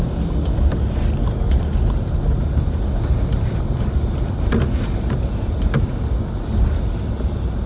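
Steady road and engine rumble of a moving car, heard inside its cabin, with a couple of short knocks about four and a half and five and a half seconds in.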